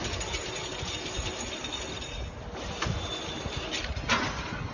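Automatic crimped wire mesh weaving machine running: a steady mechanical clatter broken by repeated sharp metallic strikes, a second or so apart.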